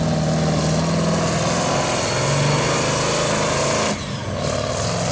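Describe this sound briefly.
Pulling tractor's engine running flat out under heavy load as it drags a weighted sled, with a dense high hiss over the engine note.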